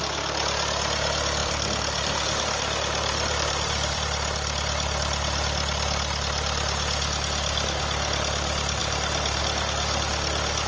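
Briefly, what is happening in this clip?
Single-engine light aircraft's piston engine idling steadily just after start-up, its propeller turning.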